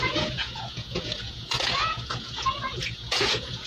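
Metal spoon clinking and scraping against an aluminium pot while scooping cooked penne out of it, with sharp clinks about halfway through and again near three-quarters of the way.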